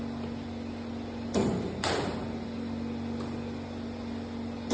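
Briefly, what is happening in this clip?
Cricket net batting practice against a bowling machine.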